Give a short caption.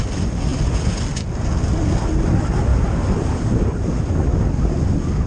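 Wind rushing over a skier's body-worn camera microphone during a fast downhill run, a steady low buffeting.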